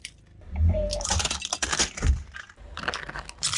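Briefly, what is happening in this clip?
A car tyre rolling slowly over one object after another and crushing it: a string of separate cracking, crunching and popping bursts with short pauses between.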